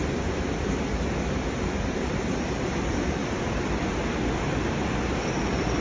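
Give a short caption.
Steady rush of a mountain stream, with a few faint high chirps now and then.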